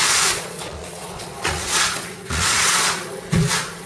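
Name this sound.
scraping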